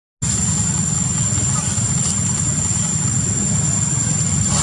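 Steady low rumble of outdoor background noise with a constant thin high-pitched whine above it, after a brief cut to silence at the very start.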